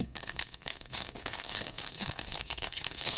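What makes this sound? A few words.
card pack wrapper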